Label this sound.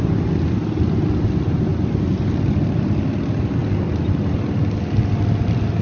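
motorcycle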